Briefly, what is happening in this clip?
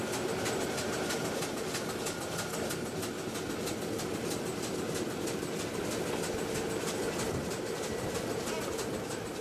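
Two metre-gauge steam-hauled trains of vintage carriages running side by side.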